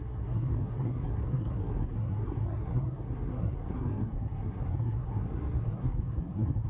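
Steady low rumble of a car driving along at road speed, engine and tyre noise heard from inside the cabin.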